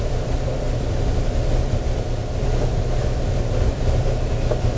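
Steady low hum and rumble inside a standing JR 681-series electric train car, its onboard equipment running while it waits at the platform before departure.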